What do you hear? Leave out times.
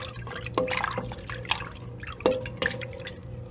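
A spatula stirring milk in a stainless steel Instant Pot inner pot: liquid sloshing and dripping, with irregular light knocks of the spatula against the pot, each leaving a brief metallic ring.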